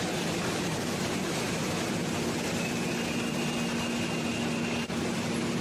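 Steady vehicle noise: a continuous rumble and hiss with a faint steady hum, briefly dipping about five seconds in.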